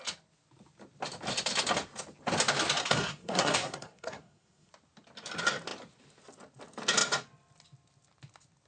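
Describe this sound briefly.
Dial of a toy gacha capsule machine being turned by hand, its mechanism clicking and rattling in several loud bursts, with the dispensed egg clattering down into the outlet.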